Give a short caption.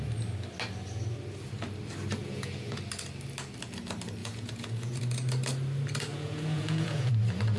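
Plastic case of a small 300 W hot air gun being handled and opened by hand: scattered clicks and taps of plastic parts.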